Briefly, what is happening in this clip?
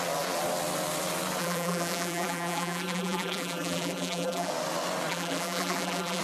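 Engines of several 250cc winged dirt-oval racing karts running at race pace, their pitch rising and falling over and over as they pass and work through the turns.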